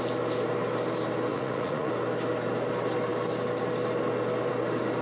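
Steady machine hum with a constant tone, overlaid by soft, irregular crinkling of disposable gloves as the hands move.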